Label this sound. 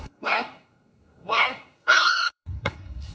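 dog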